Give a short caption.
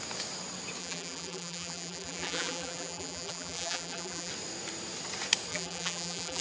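Steady, high-pitched drone of insects, with a few short, sharp clicks scattered through it.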